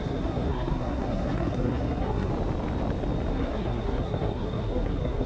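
Yamaha R1 superbike's inline-four engine running steadily at highway speed, heavily buffeted by wind on the camera microphone, with a faint steady high whine above it.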